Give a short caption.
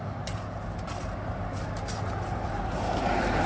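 Street traffic: a steady low hum.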